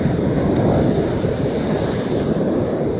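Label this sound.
ocean waves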